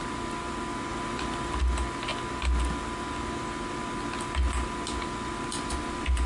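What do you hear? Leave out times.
Computer keyboard keys and mouse buttons clicking now and then as Blender shortcuts are pressed, about six presses in all, each with a dull low thump, over a faint steady high hum.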